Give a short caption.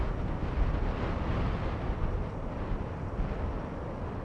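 Steady rushing roar of a wind-driven wildfire burning up through pine trees, with wind buffeting the microphone.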